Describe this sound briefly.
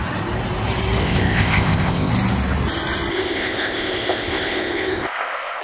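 Stock Razor MX500 electric mini bike being ridden: a steady whine from its electric motor over rumble and road noise, heard in several short cuts.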